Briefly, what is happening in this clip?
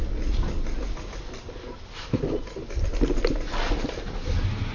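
Indistinct voices of passers-by over low rumble and handling noise at the action camera's microphone.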